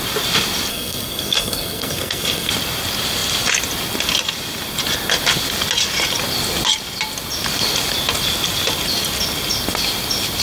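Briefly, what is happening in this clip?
A metal ladle clinks irregularly against a cooking pot as boiled crayfish are scooped out, over a steady high insect chirring.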